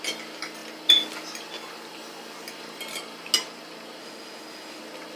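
Fork clinking and tapping against dishes: a few light clicks, a ringing clink about a second in and a sharper tap about three and a half seconds in.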